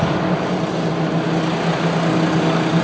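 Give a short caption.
A vehicle engine idling steadily, a constant low hum with a few held tones.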